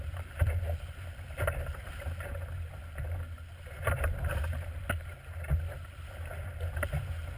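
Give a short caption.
Small plywood sailboat (a Super Skipjack) heeled over and sailing fast through chop: water rushing and splashing along the hull, with wind rumbling on the microphone.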